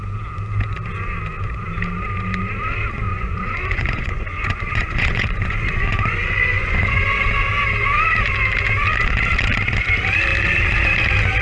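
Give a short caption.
Small RC truck's electric motor and gears whining as it drives through snow, the pitch rising and falling with the throttle, over a low rumble.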